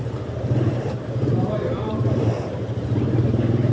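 A steady low engine hum running throughout, with faint voices in the background.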